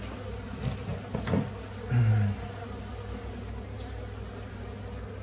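Honey bees from a small, queenless, dying colony buzzing steadily as they fly about a window. There is a sharp knock about a second in and a brief louder low sound just after it.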